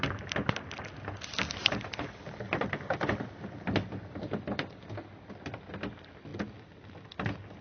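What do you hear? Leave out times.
Light rain pattering: a dense run of irregular small taps.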